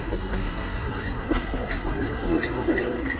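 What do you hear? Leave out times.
Narrow-gauge Alishan Forest Railway train running, heard from the cab: a steady rumble with frequent clicks of the wheels on the track.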